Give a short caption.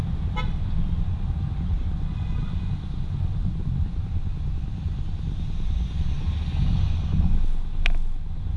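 Low, steady rumble of wind and road noise on a hood-mounted camera as a car moves slowly through street traffic.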